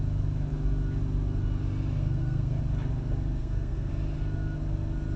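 Construction machinery engine running steadily outside, heard from indoors as a low, even drone.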